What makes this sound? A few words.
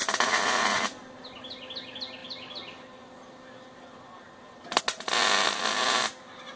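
arc welder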